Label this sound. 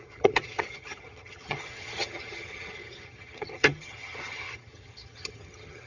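pliers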